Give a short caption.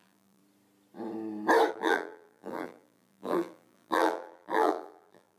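A basset hound and a beagle play-fighting, with about a dozen sharp barks, mostly in quick pairs.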